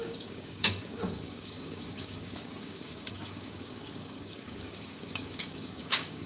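Chicken liver and gizzards simmering in adobo sauce in a pan, a steady low sizzle and bubble, with a few sharp clinks of a metal ladle against the pan: the loudest about half a second in, and three more quick ones near the end.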